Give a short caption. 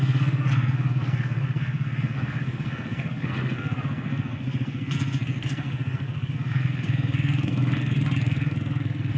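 An engine running steadily at a low, even pitch, its level swelling and easing slowly.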